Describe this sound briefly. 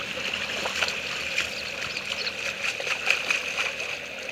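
Shallow pond water sloshing and splashing as two men wading in a seine net grab a cachama broodfish, with many small splashes and drips.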